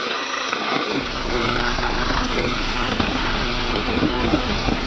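Helicopter rotor and turbine engine noise heard from inside the cabin with the side door open, steady as the aircraft hovers and creeps forward. A deeper rumble comes in about a second in.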